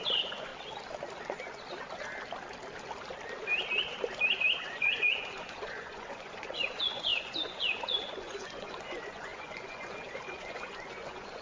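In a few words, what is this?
animal calls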